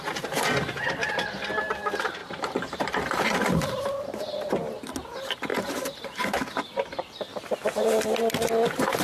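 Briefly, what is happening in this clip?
Hens clucking in short calls as they come out through a wooden coop hatch, with sharp knocks and scratches among the calls.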